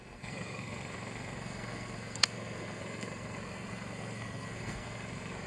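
Steady low engine hum, with a single sharp click about two seconds in.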